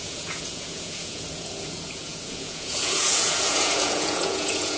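Tamarind water poured from a bowl into a steel pot of oil-fried masala and shrimp, a splashing rush of liquid that starts suddenly about two and a half seconds in and carries on as the pot fills.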